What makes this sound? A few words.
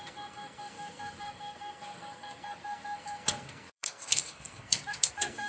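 door intercom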